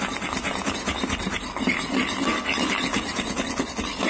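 Metal spoon stirring and thinning yogurt in a ceramic bowl: repeated scraping with irregular light clinks of the spoon against the bowl.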